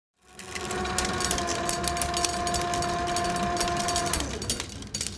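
A reel transport machine running: about half a second in, a steady motor whine starts with a rapid clatter of ticks over it. The whine cuts off near the end while the ticking carries on more quietly.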